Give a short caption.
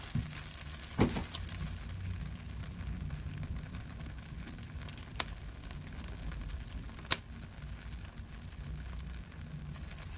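Marinated pork belly skewers sizzling on an electric grill, a steady hiss broken by a few sharp ticks and pops.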